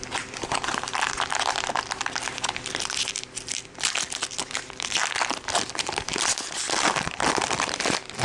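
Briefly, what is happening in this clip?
Foil wrapper of a Bowman baseball card pack being torn open and crinkled by hand.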